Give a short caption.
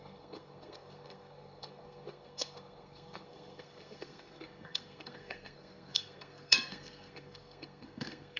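Eating sounds: irregular light clicks and clinks of utensils against dishes.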